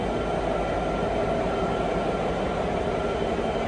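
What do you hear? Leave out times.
Large marine diesel machinery running in an enclosed engine room: a loud, steady drone with a constant hum of tones and no pauses.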